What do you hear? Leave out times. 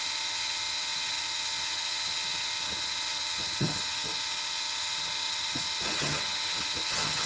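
A steady electrical buzz with a few light knocks and clicks as parts of a small motorcycle engine are handled on the bench.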